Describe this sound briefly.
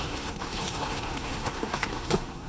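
Crumpled brown kraft packing paper rustling and crinkling as a hand digs through it inside a cardboard box.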